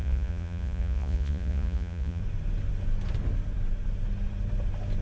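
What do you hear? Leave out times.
A 4x4's engine running steadily at low revs, heard from inside the cab as it crawls along a rutted dirt lane, with occasional light knocks and rattles over the bumps.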